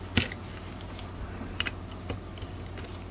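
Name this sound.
screwdriver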